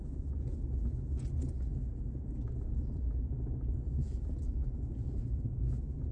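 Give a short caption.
A car driving on snowy roads: steady low road and engine rumble.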